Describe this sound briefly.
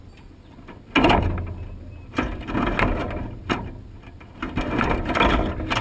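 Blue jays landing on a wire-mesh feeder and tugging whole in-shell peanuts out of it. The peanuts click and rattle against the wire in irregular bursts.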